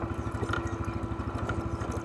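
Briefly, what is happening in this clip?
ATV engine running steadily at low speed as it picks its way down a rocky trail, with scattered clicks and knocks from stones and rattling parts.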